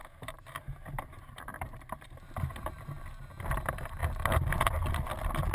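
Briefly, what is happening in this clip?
Wind buffeting an action camera's microphone, with scattered knocks and rustles from the hang-glider harness and frame being handled.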